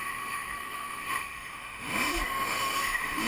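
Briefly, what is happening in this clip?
Honda CR250 two-stroke dirt bike engine revving up and down while being ridden, its pitch rising and falling with the throttle.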